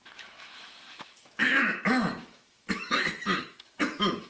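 A man clearing his throat and giving a few short coughs, three or four times in the second half.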